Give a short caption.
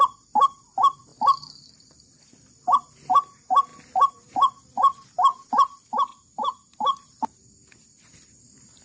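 White-breasted waterhen calling.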